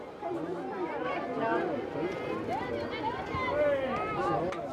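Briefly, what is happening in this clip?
Many overlapping voices talking and calling out at once, none of them distinct: the chatter of spectators and players at a soccer field.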